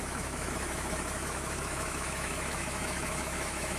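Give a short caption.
Fendt Favorit 512C tractor's six-cylinder MWM diesel engine idling steadily, heard up close at the engine bay.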